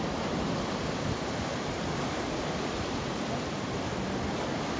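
Sea waves washing and churning against rocks below, a steady rushing noise with no distinct breaks.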